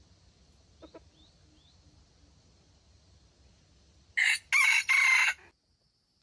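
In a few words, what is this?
rooster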